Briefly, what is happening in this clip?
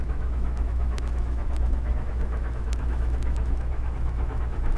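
Steam locomotive running, its steam exhaust hissing unevenly over a steady low rumble, with a couple of sharp clicks from the vinyl record.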